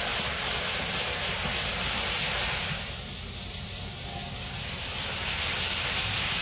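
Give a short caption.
HO and N scale model trains running on the layout.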